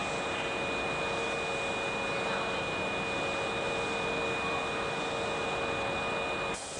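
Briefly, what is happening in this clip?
Osaka Metro 21 series subway train standing at the platform with a steady equipment hum.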